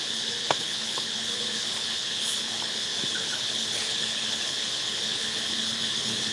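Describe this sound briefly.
Steady, high-pitched drone of insects chirring.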